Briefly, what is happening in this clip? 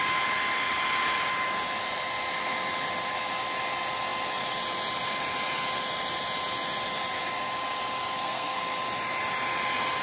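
Heat gun blowing steadily while heating a decal, a continuous rush of air with a steady fan-motor whine.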